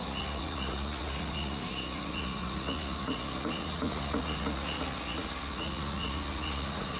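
MAN truck camper's diesel engine running at low speed as the truck crawls through deep mud, with a few sharp knocks from the truck about three to four seconds in. Tropical insects shrill steadily behind it, one pulsing about twice a second.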